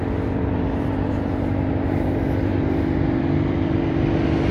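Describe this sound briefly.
Interstate highway traffic: continuous tyre and engine noise of passing vehicles.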